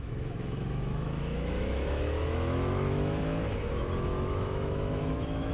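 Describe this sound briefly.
Yamaha MT-07's parallel-twin engine pulling under hard acceleration.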